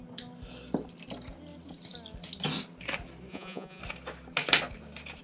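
Close-up eating of soupy instant noodles: wet slurping and mouth sounds, with a few short, sharper slurps or sips every second or two.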